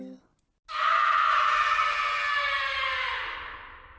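A woman's long horror-effect scream that starts abruptly about a second in, slides slowly down in pitch and fades away near the end, over a faint low rumble. Before it, the last note of a softly sung lullaby dies away.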